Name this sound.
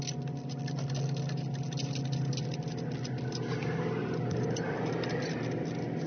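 ratcheting wrench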